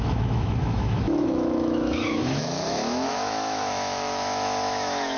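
Chevette's 4.3-litre V6 drag engine running low, then revving up about one and a half seconds in and held high while a steady hiss of spinning rear tyres runs under it: a burnout before a drag run.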